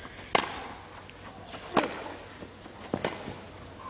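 Tennis rally on a grass court: racket strokes on the ball, sharp pops about a second and a half apart, with two knocks in quick succession about three seconds in.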